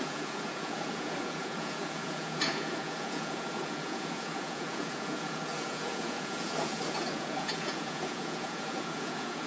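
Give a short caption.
Automatic corrugated-box folder-gluer machine running.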